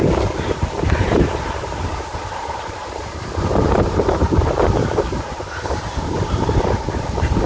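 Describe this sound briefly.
Wind buffeting the microphone.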